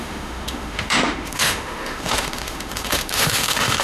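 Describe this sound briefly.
Smoothie ingredients going into a plastic blender cup.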